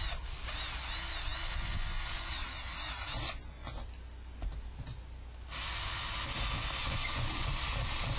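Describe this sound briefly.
Electric drill running in several bursts, its bit boring a cable hole through the house wall, with a few clicks in the gaps between runs.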